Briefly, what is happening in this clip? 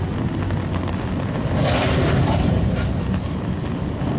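Freight train of aluminium coal hopper cars rolling past, a steady rumble and rattle of wheels on rail.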